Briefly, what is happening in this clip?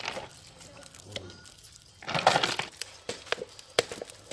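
Fish sauce squeezed in spurts from a plastic bottle into a jar of shelled rice-field crabs, the liquid splashing in two or three short bursts, with light clicks and clinks of the bottle and jar. It is the brine being poured to cover the crab meat for a quick pickle.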